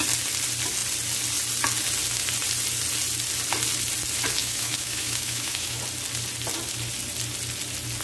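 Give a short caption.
Onions and garlic sizzling in hot oil in a nonstick frying pan, with a spatula scraping and knocking against the pan as they are stirred.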